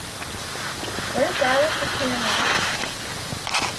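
Voices of people talking at a distance, faint and unclear, for about a second and a half in the middle. Near the end there is a short, sharp scuffing noise.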